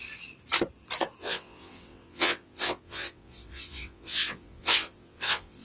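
An oracle card deck being shuffled by hand, quietly: about a dozen short card strokes at an uneven pace, roughly two a second, before a clarification card is drawn.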